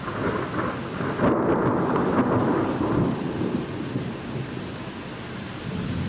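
A roll of thunder, loudest about one to two and a half seconds in and then fading, over steady rain.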